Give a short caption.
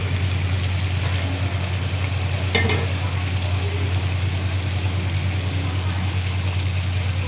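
Potato curry simmering in a frying pan, the gravy bubbling and sizzling steadily over a low hum. A few sharp knocks of utensils against the pan break in.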